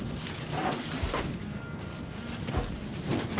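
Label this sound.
wind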